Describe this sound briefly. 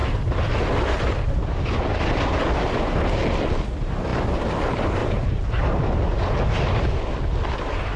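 Wind rushing over the microphone during a fast ski descent, with skis scraping the snow in repeated turns over moguls.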